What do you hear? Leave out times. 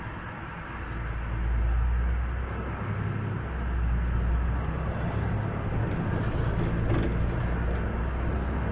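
City bus under way: a low engine and road rumble that swells and eases as it drives.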